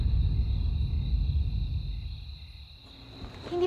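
Low rumbling soundtrack drone with a thin, steady high tone above it, fading away over the second half.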